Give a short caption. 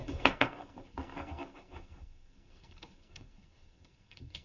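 Pixiebob kittens scampering and pouncing about on a carpeted mat and scratching post.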